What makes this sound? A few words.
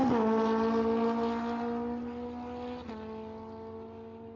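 engine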